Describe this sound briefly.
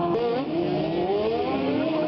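Several racing ride-on lawn mowers' small engines running at high revs, their overlapping pitches rising and falling as they accelerate and pass.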